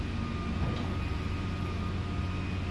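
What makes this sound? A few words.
excavator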